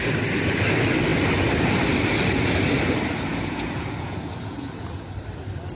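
Small waves washing onto a sandy beach, a steady rushing hiss that swells over the first couple of seconds and then slowly fades.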